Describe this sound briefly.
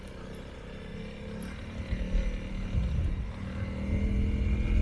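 Honda CRF300L's single-cylinder four-stroke engine running at an even, steady pace while riding a stony gravel track.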